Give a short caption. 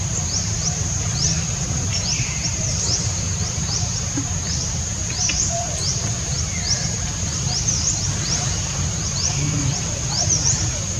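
Insects droning in a steady high pitch.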